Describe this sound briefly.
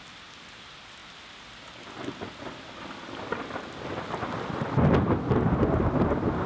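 Heavy rain pouring down steadily.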